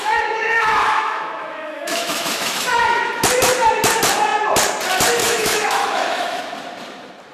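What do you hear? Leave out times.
Airsoft guns, including a Kriss Vector replica, firing in repeated bursts of sharp clicking shots in a large echoing hall, with players shouting over them. A single loud thump stands out late on.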